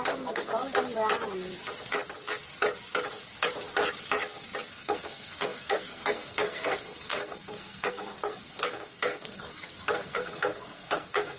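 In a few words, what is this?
frying pan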